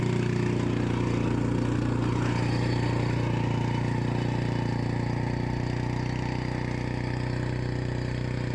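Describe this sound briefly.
Snowmobile engine running at a steady throttle, its note held at an almost constant pitch.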